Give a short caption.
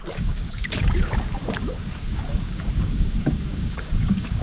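Small waves slapping and splashing against an open canoe's hull as it heads into a headwind, with wind buffeting the microphone.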